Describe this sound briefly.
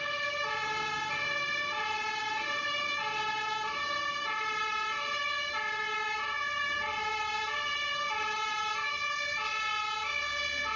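A German two-tone emergency horn (Martinshorn) sounding its alternating high–low pattern steadily.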